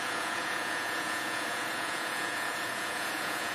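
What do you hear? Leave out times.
Servo SE1640 16.5 x 40 lathe spindle running steadily at its top speed of 2,000 RPM with a whine.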